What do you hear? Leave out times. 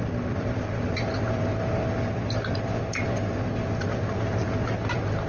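Eating by hand: fingers mixing rice with chicken curry on a steel plate, and chewing. Heard as faint, scattered wet clicks and squishes over a steady low hum.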